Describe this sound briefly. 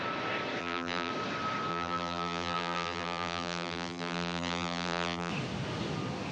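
The four jet engines of a Boeing 747-400F freighter as it lands and rolls out on the runway: a steady, loud engine roar, with a high whine that slides slightly lower in pitch as the aircraft passes.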